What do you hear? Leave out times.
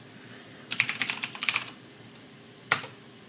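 Computer keyboard typing, quiet.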